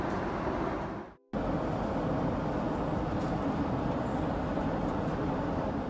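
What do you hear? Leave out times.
Steady cabin noise of a Boeing 777-300ER airliner, an even rush of engine and air noise.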